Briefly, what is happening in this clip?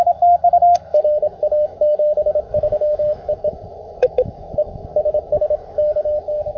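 Morse code (CW) signals received on a QRP Labs QMX transceiver: on-off keyed tones around the same pitch over a narrow band of filtered receiver hiss.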